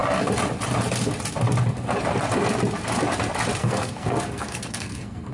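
Hand-cranked MaltMill grain mill crushing malted barley as its crank is turned: a dense crackle of kernels cracking between the rollers over a low rumble, which stops about four and a half seconds in.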